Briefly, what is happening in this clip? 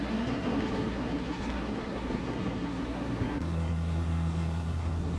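Narrowboat's diesel engine running.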